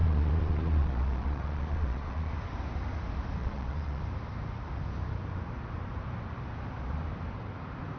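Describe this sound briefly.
Street traffic ambience: a steady wash of road noise.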